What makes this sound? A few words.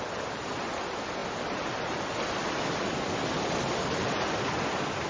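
rushing water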